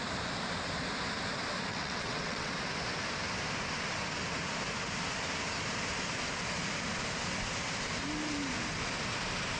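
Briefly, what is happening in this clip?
Waterfall on the Arkavathi River rushing: a steady, even noise of falling water that does not change.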